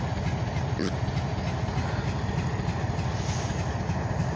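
Oil Creek & Titusville diesel locomotive running with its grain hoppers, under a heavy, choppy low rumble of wind on the microphone. A single sharp knock comes about a second in.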